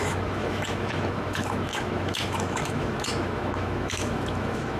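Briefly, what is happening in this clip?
Close-miked chewing and biting of sauced fried chicken: irregular wet crunches, smacks and mouth clicks as the meat is torn from a drumstick.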